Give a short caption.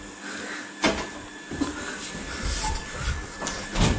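Scattered knocks and soft thumps, with rustling, as people move about a room swinging pillows.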